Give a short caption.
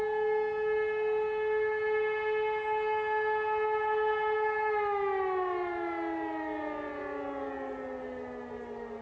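Several E57 electromechanical motor sirens sounding the 'Feueralarm' test signal. They hold a steady howl.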